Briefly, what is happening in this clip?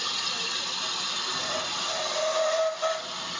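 Small LNER Class Y7 0-4-0T steam tank engine standing with steam hissing steadily.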